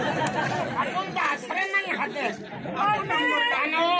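Speech: people talking in quick spoken exchanges, with no other sound standing out.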